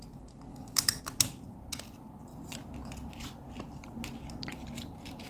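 A few sharp clicks and knocks of a 3D-printed plastic gimbal assembly with servos and motor being handled and set down on a table, the loudest a quick cluster about a second in; otherwise faint room noise.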